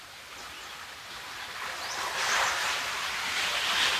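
Soft rushing of wind and small waves on the shore, swelling in the second half.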